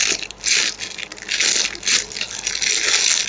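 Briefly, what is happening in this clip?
Clear plastic wrappers on squishy toys crinkling and rustling as the toys are picked up and shifted about in a cardboard box, in irregular bursts with sharp clicks and taps.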